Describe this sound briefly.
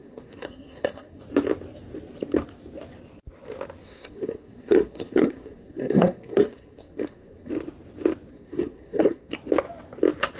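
Close-up mouth sounds of a person chewing and smacking a clay paste.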